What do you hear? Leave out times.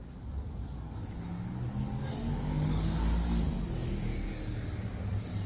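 Motor vehicles passing close by on a city street.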